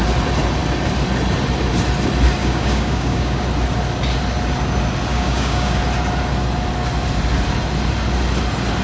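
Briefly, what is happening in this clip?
BNSF manifest freight train's covered hoppers and tank cars rolling past: a steady low rumble with wheels clicking over rail joints.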